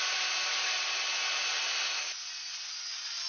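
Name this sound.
table saw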